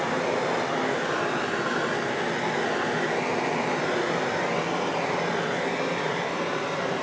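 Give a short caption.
Handheld gas torch burning with a steady hiss as its flame is swept over wet epoxy resin to pop surface bubbles.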